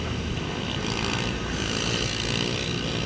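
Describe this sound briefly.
Pit bike engines, small single-cylinder motorcycles, running and revving, several at once, their pitches rising and falling across each other.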